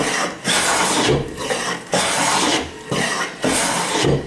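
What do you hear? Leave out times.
Homemade Japanese kanna hand plane shaving a wooden board: after a few sharp taps and one longer scraping stroke, a quiet stretch.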